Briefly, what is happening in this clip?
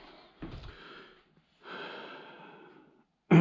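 Handling noises as an aluminium carry case for a metal detector is opened and its control box lifted out.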